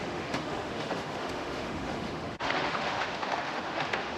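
Vehicle driving on a wet dirt road: steady tyre and road noise with scattered small ticks. It cuts off sharply about two and a half seconds in, and a brighter rushing noise with scattered crackles follows.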